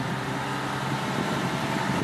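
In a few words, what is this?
aircraft tug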